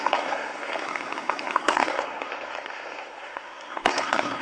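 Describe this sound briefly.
Consumer aerial fireworks going off: many sharp bangs and pops at irregular intervals, with crackling between them.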